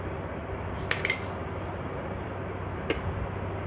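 A plate knocking against a plastic blender jar as spices are tipped in: a short pair of ringing clinks about a second in and a single click near three seconds, over a low steady room hum.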